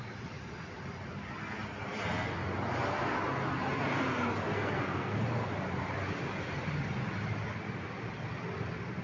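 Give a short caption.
Road traffic pulling away across a railway level crossing just after the barriers lift: a mix of motorcycle and car engines and tyre noise.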